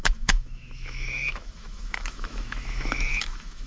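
Three drawn-out duck calls, each under a second long and about a second apart, in a duck-hunting spread with mallards working the decoys. Two sharp clicks come just before the first call.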